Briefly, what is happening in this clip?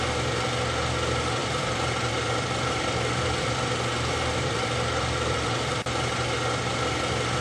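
A steady, unchanging mechanical hum that holds one level throughout, with no rise or fall.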